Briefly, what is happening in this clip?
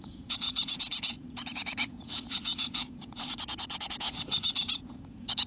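A chickadee scratching and shuffling in its nest material inside a nest box.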